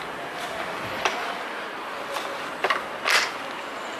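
A few short, sharp clicks and knocks from the EGO hedge trimmer attachment and power head being handled and fitted together, the loudest about three seconds in; the trimmer itself is not running.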